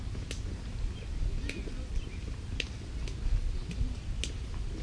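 Outdoor ambience: a steady low rumble of wind on the microphone, with about half a dozen short, sharp clicks scattered irregularly through it.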